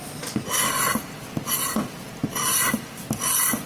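A scratcher tool scraping the coating off a scratch-off lottery ticket in short rasping strokes, about one a second, with light ticks between them.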